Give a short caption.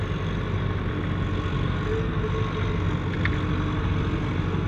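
Volvo EW140C wheel excavator's diesel engine running steadily under hydraulic load, with a wavering whine as the boom and bucket move.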